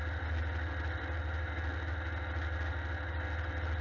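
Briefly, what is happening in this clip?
Allis-Chalmers 160 tractor's three-cylinder Perkins diesel engine running steadily under way, heard close up from the tractor itself.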